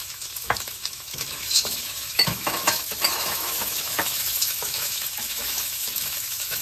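Peanuts, diced potato and onion sizzling in ghee in a stainless steel pan, stirred with a spatula that scrapes and knocks against the pan, the knocks coming mostly between about a half and three seconds in.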